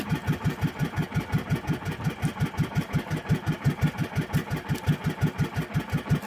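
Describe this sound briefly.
Outrigger fishing boat's engine running steadily at constant speed, an even, rapid putter that does not change.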